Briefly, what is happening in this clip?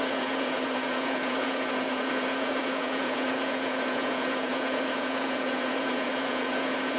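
Steady machine hum with a constant low tone, unchanging throughout.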